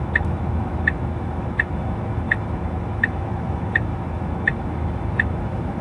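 Tesla Model 3's turn-signal indicator ticking steadily, about one and a half ticks a second, over a low hum of road noise inside the cabin.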